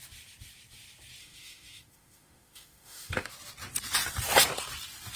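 Paper cardstock sliding and rubbing by hand on a craft mat: a few scratchy rubbing strokes starting about three seconds in, after a faint, quiet stretch.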